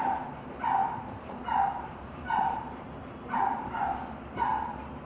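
Dog whimpering in short yelping cries, repeated about once a second.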